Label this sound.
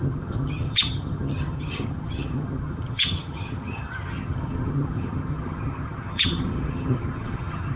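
woodpecker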